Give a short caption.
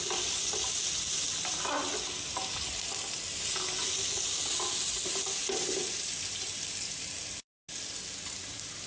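Garlic, shallots, curry leaves and whole spices frying in oil in a metal cooking pot, sizzling, while a wooden spatula stirs them with scraping and tapping against the pot.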